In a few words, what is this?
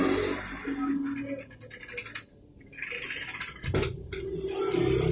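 traffic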